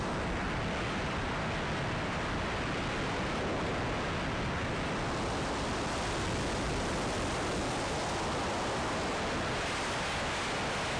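Steady rush of wind over the onboard camera's microphone of an RC plane in flight, a constant hiss that turns brighter about nine and a half seconds in.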